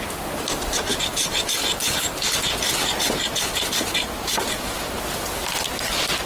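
Fire steel (ferrocerium rod) scraped with a striker in a rapid run of short rasping strokes to throw sparks onto tinder. A few more scrapes come near the end, as the tinder catches.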